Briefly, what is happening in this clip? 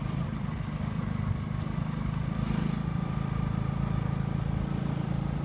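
Motorcycle engine running while riding, its pitch shifting with throttle and gear changes.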